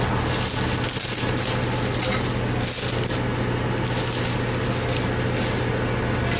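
Plastic wrap rustling and crinkling faintly in short, scattered bits as hands stretch it over a plate, with a low steady hum underneath.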